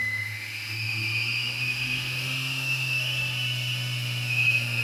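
Off-road 4x4 vehicle's engine running at a steady speed, a constant low drone with a high whine over it.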